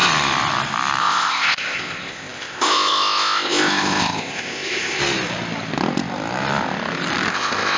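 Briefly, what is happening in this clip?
Motocross bike engines revving up and down as riders accelerate out of corners, with the pitch rising and falling over and over. The sound jumps abruptly a few times.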